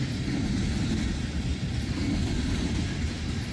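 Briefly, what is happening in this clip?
Freight train of loaded-looking tank cars rolling past: a steady low rumble of wheels on rail.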